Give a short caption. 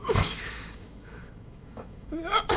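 A man's uncontrollable laughter, half stifled: irregular sharp bursts of breath and laughs with pauses between them, as he laughs to the point of tears while trying to hold it back.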